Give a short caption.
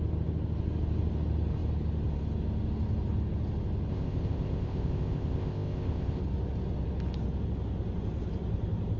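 Heavy diesel engine of a 2011 Peterbilt semi truck running steadily while driving with a loaded trailer, heard from inside the cab.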